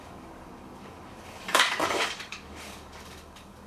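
A short clatter about two seconds in, a sharp knock followed by a second rattle, over faint steady room hum.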